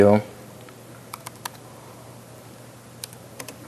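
A handful of faint keystrokes on a computer keyboard, scattered irregularly across a couple of seconds as code is typed.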